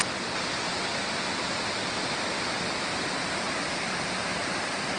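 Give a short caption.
Waterfall pouring over rock: a steady rush of falling water.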